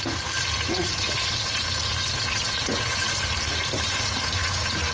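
Fried onions sizzling in hot oil in an aluminium pot, stirred with a steel ladle that scrapes and knocks lightly against the pot a few times.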